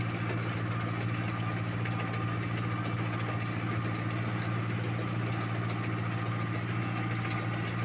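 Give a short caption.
Farm tractor engine running steadily as the tractor drives along with a fertilizer spreader mounted.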